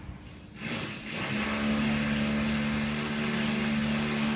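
A steady mechanical hum with a rushing noise, setting in about a second in and holding steady.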